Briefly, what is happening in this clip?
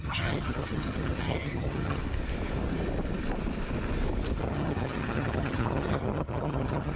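Wind buffeting the camera microphone over the steady sound of a mountain bike's knobby tyres rolling on a packed dirt trail, with occasional knocks and rattles from the bike over bumps.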